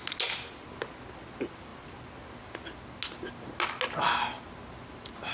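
Aluminium beer can being shotgunned: the pull tab is cracked open with two loud sharp snaps about half a second apart, and the beer drains out through the hole punched in the can's side. A few more sharp clicks of the can follow partway through, with a short breath after them.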